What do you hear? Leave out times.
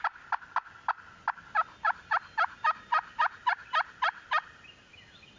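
Turkey yelping.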